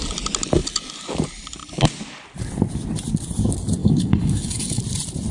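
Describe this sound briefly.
A lit firecracker fuse hissing.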